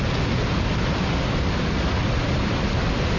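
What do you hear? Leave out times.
Muddy river water pouring over a low concrete weir and churning in the rapids below: a loud, steady rush of water.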